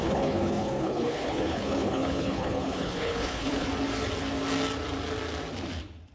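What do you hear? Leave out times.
Drag race car engines revving hard during a burnout, the pitch climbing in repeated sweeps.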